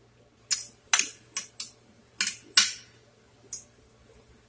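Eating sounds: about seven short, sharp clicks and crunches, from a metal fork clinking on a plate as salad is speared and from crisp salad being chewed.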